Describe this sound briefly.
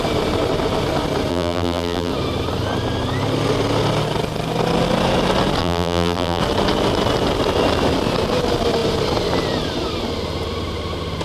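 Honda ST1300 Pan-European's V4 engine running on the move, its pitch rising and falling with the throttle, over a steady rush of wind and road noise.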